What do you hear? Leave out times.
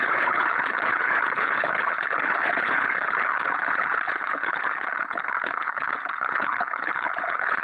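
Heavy rain spattering on a scooter-mounted camera while riding: a dense, steady crackle of drops, with wind and the Suzuki Address 110 scooter's engine running underneath.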